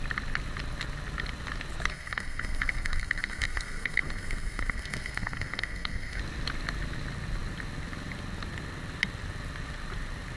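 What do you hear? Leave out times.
Raindrops ticking irregularly on the camera over the steady rumble and wet-road hiss of a moving motorcycle, with a few sharper clicks.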